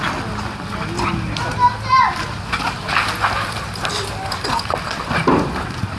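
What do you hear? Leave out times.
A horse galloping a barrel-racing pattern in a dirt arena, its hoofbeats coming as scattered knocks, with people talking nearby and a steady low hum underneath.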